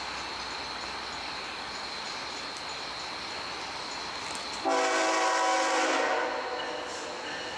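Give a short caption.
CSX freight train led by a GE ES44AH locomotive sounding its horn in a series of blasts, the first two long, as it approaches and passes.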